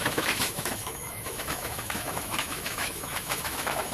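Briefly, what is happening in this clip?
Scissors cutting through a large sheet of pattern paper: a run of short, crisp snips with the paper rustling as it is held and moved.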